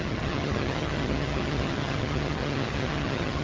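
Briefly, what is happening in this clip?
Steady rush of wind and water aboard a moving ferry, with gusts buffeting the microphone and a low engine rumble underneath.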